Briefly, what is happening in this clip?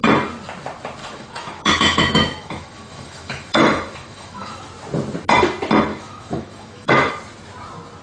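Gull pecking at food on plates.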